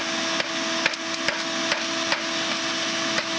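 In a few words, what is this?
hammer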